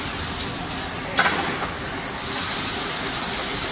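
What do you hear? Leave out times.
Steady factory-floor noise of a robotic car-body assembly line, a hissing wash over a low machinery hum.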